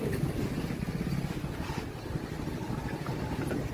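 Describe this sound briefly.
Motor scooter riding along a paved lane: a steady low rumble of the scooter and its tyres on the road.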